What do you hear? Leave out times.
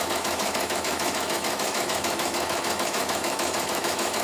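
CNY E900 computerized embroidery machine stitching a design: a rapid, even clatter of needle strokes over the hum of its motors.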